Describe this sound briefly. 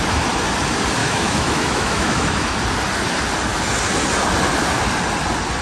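Sea waves washing onto the beach, the surf swelling now and then, with wind buffeting the microphone.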